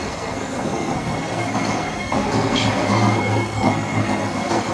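Running noise of a Kawasaki-CRRC Sifang C151C MRT train heard from inside the car: a steady rumble of wheels on rail with a low hum that swells and fades, over a thin steady high-pitched tone.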